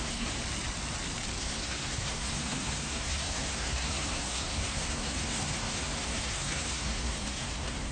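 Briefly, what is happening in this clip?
Water jets of a floor fountain splashing down onto wet paving stones.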